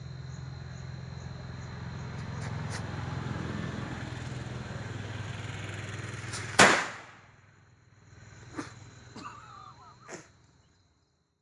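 A small firecracker held in a man's mouth: its lit fuse hisses for several seconds, then the cracker goes off with one loud, sharp bang about six and a half seconds in. A few fainter sharp cracks follow, over crickets chirping steadily.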